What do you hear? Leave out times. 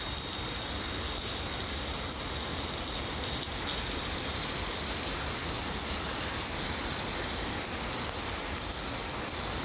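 Stick (SMAW) arc welding on a 12-inch carbon steel pipe: the covered electrode's arc burns with a steady, unbroken crackling hiss.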